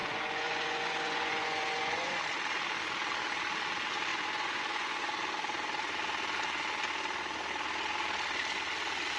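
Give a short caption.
Cordless electric chainsaw running at full speed while trimming tree limbs.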